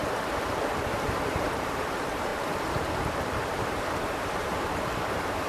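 Shallow rocky river rushing steadily over stones.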